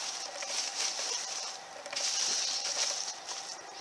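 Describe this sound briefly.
Clear plastic bag crinkling and rustling as it is pulled off a fridge cabinet, in uneven bursts.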